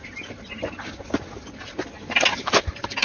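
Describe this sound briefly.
Scattered metal clinks and taps of hand tools against a small air-cooled engine block as it is dismantled.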